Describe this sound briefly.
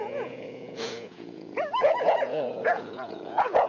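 Alabai (Central Asian Shepherd) dogs growling and barking as they scuffle, in short loud outbursts that break off and start again.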